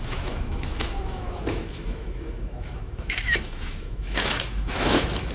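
Scattered soft rustles and clicks of handling noise, with a short run of crinkling about three and a half seconds in.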